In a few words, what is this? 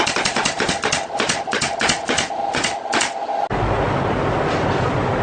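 nail gun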